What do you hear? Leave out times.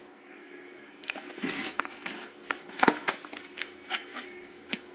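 A kitchen knife cutting up a fresh pineapple on a cutting board: irregular clusters of sharp knocks and crunchy slicing as the blade goes through the fruit and strikes the board, with short pauses between cuts.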